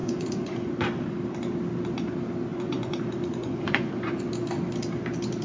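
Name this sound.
computer mouse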